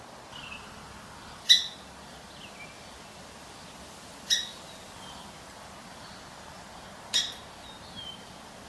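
A small songbird calling: five sharp, harsh calls about two and a half seconds apart, each followed by a faint down-slurred note.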